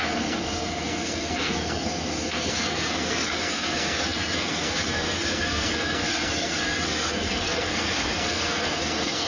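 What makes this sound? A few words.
machine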